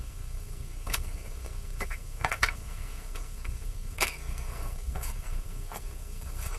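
Tarot cards being handled: light, scattered clicks and flicks as cards are drawn from the deck and laid on a table, with a sharper tap right at the end.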